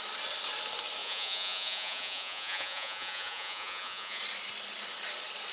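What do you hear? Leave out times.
HO-scale model train running, picked up close from the camera riding on it.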